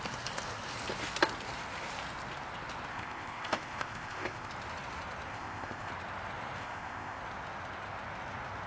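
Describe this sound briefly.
Mountain bike tyres rolling and skidding over a dirt trail covered in dry leaves as riders pass the camera, with a few short louder rushes as a bike comes close, over a steady outdoor hiss.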